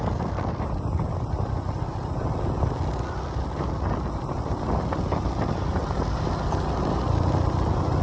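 Motorcycle running steadily along a road, heard from the pillion seat, with a continuous low rumble and wind noise on the microphone.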